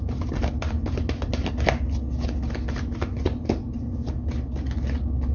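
A deck of oracle cards being shuffled by hand: a run of quick soft card clicks and slips, with a few sharper snaps about two seconds in and again past the middle. A steady low hum sits underneath.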